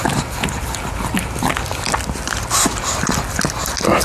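A small dog licking a person's face close to the microphone: irregular wet licks and tongue smacks, a few each second, the sharpest near the end.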